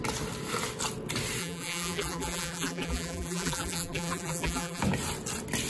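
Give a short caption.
Hands mixing and kneading raw ground beef with breadcrumbs and egg in a plastic bowl, giving many short, irregular wet squishes.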